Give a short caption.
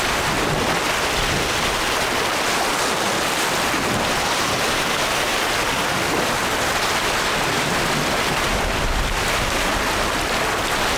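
Strong wind buffeting the microphone over choppy water: a steady, loud rushing noise.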